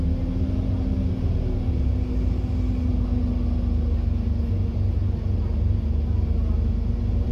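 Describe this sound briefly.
Scania N230UD OmniCity double-decker bus under way, heard from inside on the upper deck: a steady low engine drone with a constant whine above it, the bus holding a long gear at cruising speed. A very tired, worn bus.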